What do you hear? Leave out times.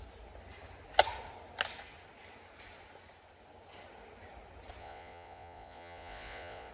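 Footsteps through cut brush and slash, with twigs snapping.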